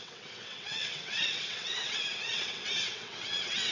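An animal calling: a quick run of short, high-pitched calls, each rising then falling, about three a second, starting about a second in.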